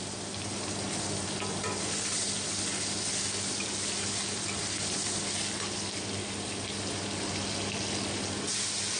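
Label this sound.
frying food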